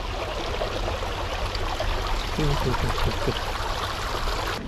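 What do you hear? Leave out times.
Water of a small, shallow stream running steadily, a continuous rush, with a few faint clicks. The rush grows a little louder.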